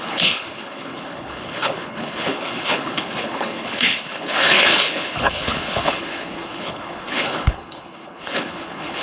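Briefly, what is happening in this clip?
Hands working in a motorcycle's airbox.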